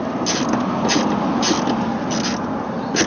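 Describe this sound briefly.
Hand socket ratchet clicking in quick runs as it turns screws on the heater box, over a steady hum.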